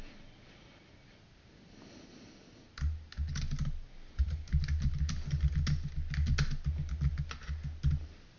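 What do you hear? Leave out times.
Typing on a computer keyboard.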